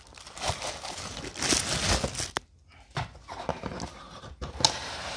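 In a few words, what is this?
plastic bag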